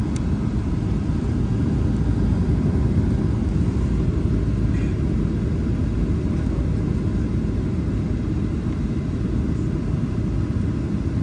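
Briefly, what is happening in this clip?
Steady low rumble of engine and airflow noise inside the cabin of a Boeing 737-900 on descent, heard from a window seat over the wing.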